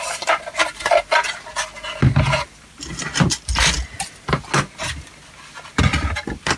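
Plastic robot-model parts being handled and fitted together on a workbench: a string of light clicks and knocks, with a few duller thumps about two seconds in, near the middle and about six seconds in.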